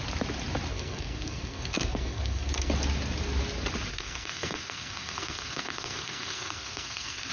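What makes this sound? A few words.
rain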